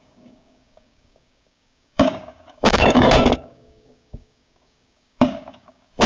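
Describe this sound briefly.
Hunters' duck calls blown in several short runs of quacking, each burst a rasping series of notes, as a duck is called in toward the decoys.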